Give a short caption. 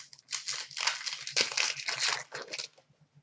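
A 15-16 Upper Deck O-Pee-Chee Platinum hockey card pack wrapper being torn open and crinkled by hand.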